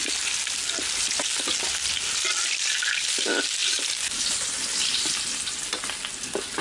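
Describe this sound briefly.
Pieces of fish sizzling and crackling as they fry in hot oil in a steel kadai, stirred and turned with a spatula.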